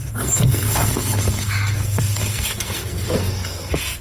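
Bare foot pressing a floor pedal in a stripped 1991 Dodge Stealth: a dull thump about half a second in, then a few light clicks. A steady low hum runs underneath.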